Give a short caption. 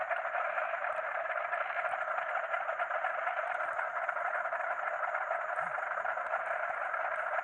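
Dense chorus of many frogs calling over one another without a break, with a steady high-pitched cricket trill above it.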